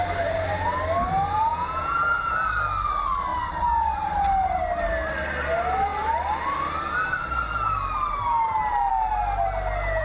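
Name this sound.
siren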